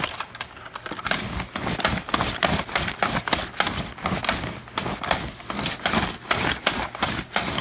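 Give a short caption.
Handheld reusable pet hair remover roller pushed back and forth over fabric, clicking rapidly in quick runs as its roller turns and sweeps dog hair into the collection chamber.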